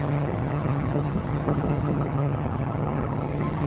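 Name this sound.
fire truck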